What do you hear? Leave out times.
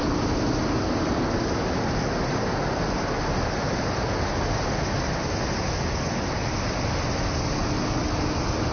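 Loud wind rush over a car-mounted camera at high speed during a full-throttle highway race, with a car engine pulling hard underneath.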